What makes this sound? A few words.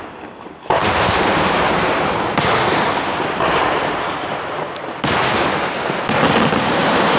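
fireworks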